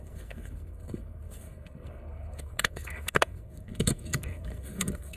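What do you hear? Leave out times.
Clicks and knocks from a 2018 Dodge Grand Caravan's stowaway seat and floor-bin lid being handled.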